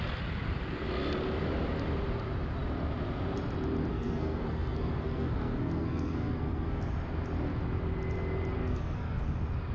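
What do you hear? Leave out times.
Riding a Honda Zoomer-X scooter in city traffic: its engine runs steadily under the continuous noise of surrounding road traffic.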